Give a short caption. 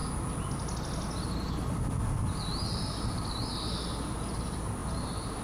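Outdoor summer ambience.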